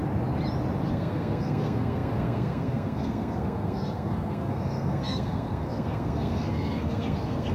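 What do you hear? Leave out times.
Birds chirping and calling throughout, many short high chirps, over a steady low background rumble.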